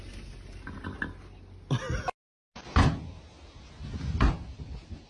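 Two heavy impacts about a second and a half apart: a boot kicking against a wooden door to break it in. The first is the louder.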